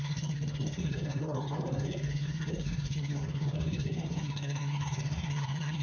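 Outrigger fishing boat's engine running steadily under way, a constant low drone, with irregular water splashing along the hull.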